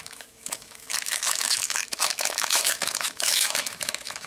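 A 2017 Topps Fire baseball card pack's foil wrapper crinkling and tearing as it is pulled open by hand. A few light clicks come first, as the pack is drawn from the box.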